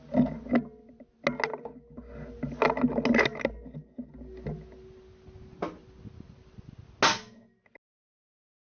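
A run of sharp clicks and knocks, then a single rifle shot about seven seconds in, the loudest sound here.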